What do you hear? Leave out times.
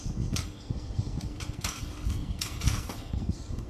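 Kitten's paws and claws scrabbling on a marble floor.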